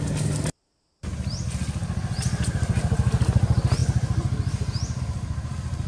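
An engine running steadily with a rapid low pulse. The sound drops out completely for about half a second half a second in. Short rising chirps repeat high above it about once a second.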